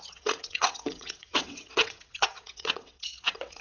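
Close-miked chewing of sea grapes: wet, irregular popping clicks as the little beads burst between the teeth.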